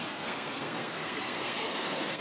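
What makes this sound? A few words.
ocean waves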